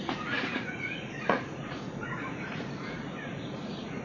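Outdoor rural ambience: birds chirping and calling here and there over a steady background hiss, with a few short sharp sounds.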